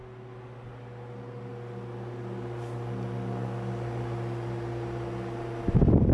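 GE oscillating pedestal fan's electric motor humming steadily, the hum growing louder as the head turns back toward the microphone. About five and a half seconds in, the rush of air from the blades hits the microphone as loud wind noise.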